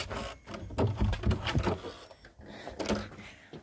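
A run of clicks and knocks from a front door's key lock and metal lever handle as the door is unlocked and opened, busiest about a second in, with one sharp click near three seconds.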